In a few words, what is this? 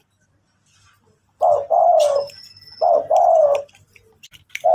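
dove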